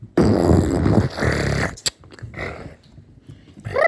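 A child making a loud, rough blowing noise with the mouth right up against the microphone, lasting about a second and a half, followed by a sharp click.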